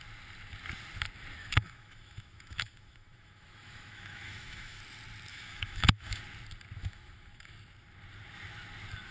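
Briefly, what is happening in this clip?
Snowboard sliding through deep powder snow.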